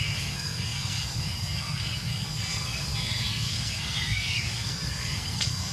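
Outdoor ambience: a steady high insect drone, short chirping calls coming and going, and a low rumble underneath. One sharp click about five and a half seconds in.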